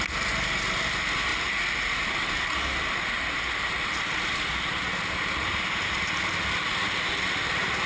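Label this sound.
kart engine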